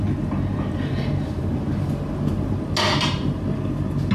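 A metal utensil knocking against metal dishware: one sharp clank with a short ring about two and a half seconds in, a softer knock about a second later, over a low steady hum.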